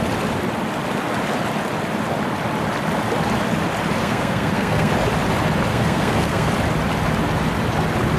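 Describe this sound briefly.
Laden gravel carrier passing: a steady rush of its bow wave and wash with a low, even engine drone underneath, and some wind rumble on the microphone.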